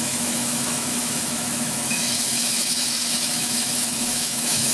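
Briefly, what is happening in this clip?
Thin beef slices, garlic, onion and mushrooms sizzling on a hot round tabletop grill plate.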